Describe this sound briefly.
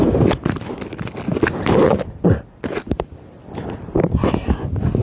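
A person whispering close to the microphone.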